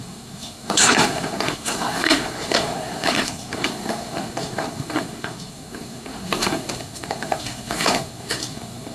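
Light, irregular plastic clicks and taps from a cat batting at the ball inside a Catit Senses Super Roller Circuit track, the ball knocking against the plastic track. The loudest taps come about a second in.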